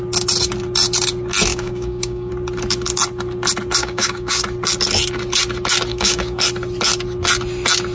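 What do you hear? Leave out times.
Quarter-inch drive ratchet with a 5/16 socket clicking in quick short strokes as it tightens a hose clamp.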